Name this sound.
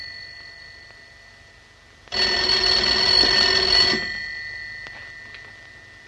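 telephone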